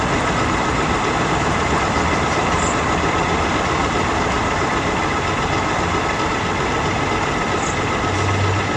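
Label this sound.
boat motor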